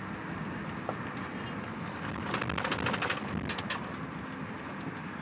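Steady road and tyre noise of a moving car heard from inside its cabin, with a short patch of crackling about halfway through.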